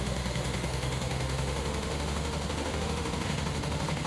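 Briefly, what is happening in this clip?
1926 Buick fire truck's six-cylinder engine running at low speed while the truck is driven slowly, its note shifting slightly a few times as the throttle changes.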